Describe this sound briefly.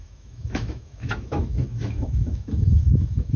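Scattered knocks and thuds.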